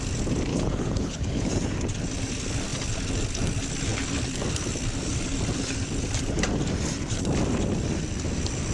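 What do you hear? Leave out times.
Kona Honzo ST hardtail mountain bike riding fast over dirt singletrack: steady tyre and trail rumble with frequent clicks and rattles from the bike, and wind buffeting the GoPro's microphone.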